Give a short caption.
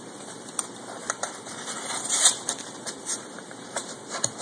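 Kittens stirring in a cardboard box: faint, irregular rustling and scratching of fur and paws against the cardboard.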